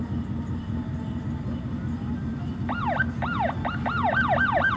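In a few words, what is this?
siren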